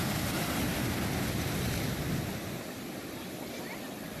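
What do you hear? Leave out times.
Big surf breaking over black lava rocks, the rushing wash of foam swelling and ebbing as each wave crashes in and drains back between the rocks.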